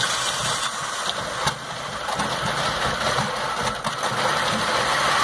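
A 2006 Stratus's 2.0-litre four-cylinder DOHC engine, just started, running roughly and unevenly at idle: it is misfiring, shaking and lacking power.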